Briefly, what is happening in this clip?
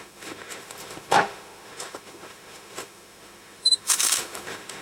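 Sharp wooden knocks.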